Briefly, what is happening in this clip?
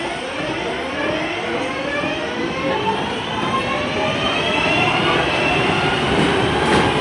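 A Class 323 electric multiple unit pulling away from a station platform. Its traction motors whine in many tones that climb steadily in pitch as it gathers speed, growing gradually louder.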